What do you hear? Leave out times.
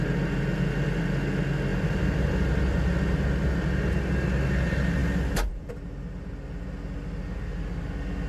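LS tractor's diesel engine running steadily at about 1,000 rpm on a freshly changed air filter; the old one was badly clogged and the engine had been shutting down, and it now sounds better.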